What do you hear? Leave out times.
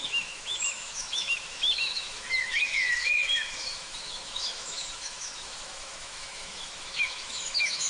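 Several wild birds singing at once, with overlapping songs of quick trills and repeated high chirps.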